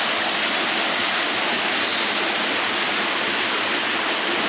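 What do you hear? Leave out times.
Steady rush of water flowing over rocks in a forest stream.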